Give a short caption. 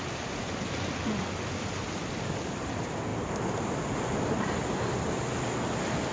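Ocean surf washing over a shallow beach: a steady, unbroken rush of small breaking waves and moving water.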